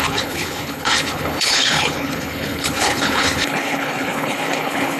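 Spatula stirring a soya chunk curry in a nonstick pan. A few scrapes and knocks come in the first three seconds, the loudest about one and a half seconds in, over the steady sizzle of the gravy coming to a simmer.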